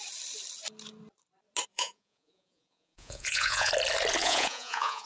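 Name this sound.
pouring water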